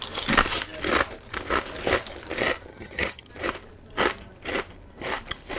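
A person chewing baked potato chips (Lay's Oven Baked), a quiet run of short crisp crunches at about two a second.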